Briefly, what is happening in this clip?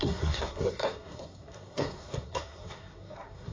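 Light, scattered clicks and knocks of small plastic toys being handled and set down on a wooden floor.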